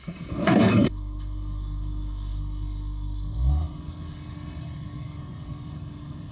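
Wooden-wheeled handcart rattling and clattering as it is pushed over concrete, with a loud knock about half a second in. The clatter cuts off suddenly, giving way to a steady low hum.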